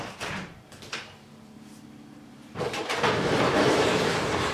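Household kitchen handling noises: a knock at the start and a click about a second in, then a loud rushing noise lasting about two seconds, over a low steady hum that sets in early.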